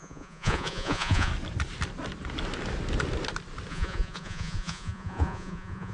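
Irregular clicks and soft knocks from a laptop being gripped and handled, over low rustling handling noise, starting about half a second in.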